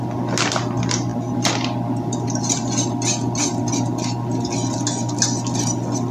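A utensil clicking and scraping against a saucepan as shredded cheese is stirred into a thick béchamel to make a cheese sauce, with light clicks about three a second through the middle, over a steady low hum.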